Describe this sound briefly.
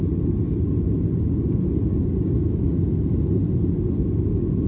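Jet airliner cabin noise during the climb after takeoff: the engines and rushing air heard from a window seat as a steady, deep, even noise that does not change.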